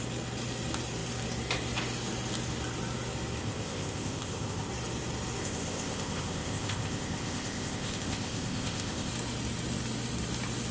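Diced beef sirloin frying in oil in a nonstick pan, a steady sizzle with a few sharp ticks scattered through it. A steady low hum runs underneath.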